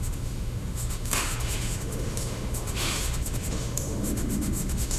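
Colored pencil scratching on paper in quick, repeated shading strokes, with a few louder stretches of scratching.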